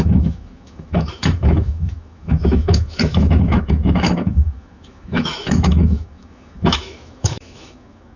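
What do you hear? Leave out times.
Handling noise of a wrench being forced on a brass pipe fitting.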